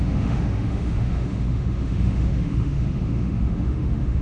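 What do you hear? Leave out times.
Steady low rumble of a car driving along the road.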